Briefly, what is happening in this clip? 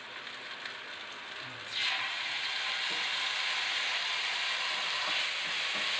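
Hot oil sizzling in a nonstick frying pan.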